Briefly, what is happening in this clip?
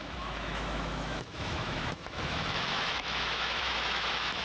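Aerial fireworks shells bursting.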